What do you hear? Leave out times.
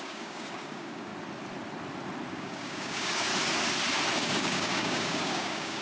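Small sea waves breaking and washing up a sandy beach.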